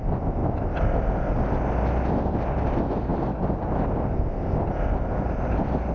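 Wind buffeting the microphone of a camera riding a downhill longboard at speed, over the steady noise of the board's wheels rolling on asphalt.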